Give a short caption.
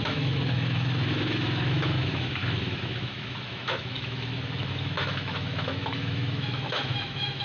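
Pork fat pieces deep-frying in hot oil in a wok, crisping into chicharon, with a steady sizzle.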